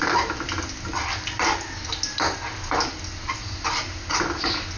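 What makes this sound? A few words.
spoon and wok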